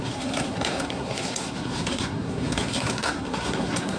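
Clear plastic soft-bait bag crinkling and rustling as it is handled, in irregular crackles, with one sharper click about three seconds in.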